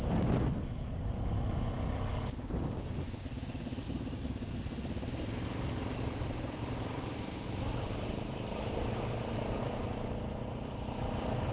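Trail motorcycle engine running steadily under way, heard from the rider's onboard camera, with a brief swell about half a second in.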